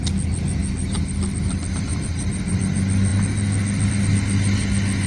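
Steady low hum of a running motor, a little stronger from about halfway through. Above it an insect chirps in rapid, even pulses.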